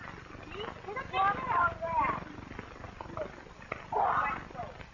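Children's voices calling out in short, high, indistinct bursts, with quieter gaps between.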